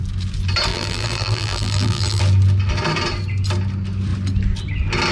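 Heavy steel binder chain (5/16-inch grade 70) clinking and rattling as it is handled and pulled over a log load against the truck's steel stakes, in two bouts: about half a second in, and again louder near the end.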